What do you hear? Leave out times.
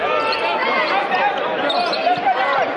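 Basketball dribbled on a hardwood court during live play, with voices in the background.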